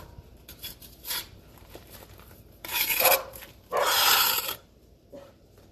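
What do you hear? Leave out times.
A metal trowel scraping and tooling wet mortar along the joints of concrete block, in short irregular rasping strokes.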